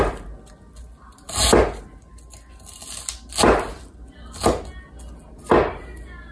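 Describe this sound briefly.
Chef's knife dicing a red onion on a white cutting board: crisp cuts, each ending in a knock of the blade on the board.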